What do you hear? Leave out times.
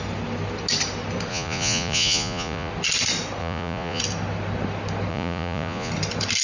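Irregular sharp metallic clicks and clinks as a shielded metal Cat6A keystone module is snapped shut on a cable and pressed with locking pliers.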